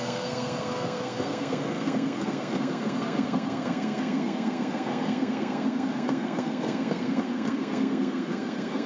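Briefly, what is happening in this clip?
DR class 118 (V 180) diesel-hydraulic locomotive 118 552-9 running as it pulls a passenger train out.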